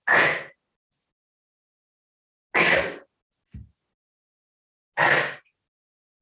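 A woman breathing out the qigong heart healing sound through her mouth: three short, breathy outbreaths about two and a half seconds apart. A faint soft knock falls between the second and third.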